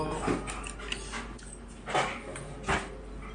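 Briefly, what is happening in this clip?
A few sharp clacks of tableware, one of them chopsticks being laid down on a plate, over low chatter in a small restaurant.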